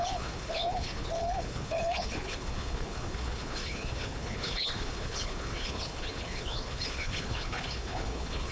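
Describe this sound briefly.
A flock of red-cowled cardinals and doves feeding on the ground, with many short chirps and calls scattered throughout.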